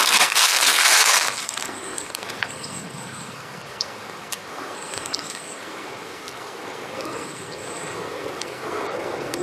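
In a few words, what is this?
footsteps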